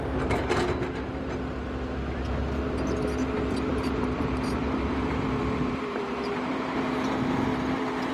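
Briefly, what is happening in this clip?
Matador crawler excavator's diesel engine and hydraulics running steadily with a steady whine as it dumps a bucket of dirt into a dump truck and swings back to dig.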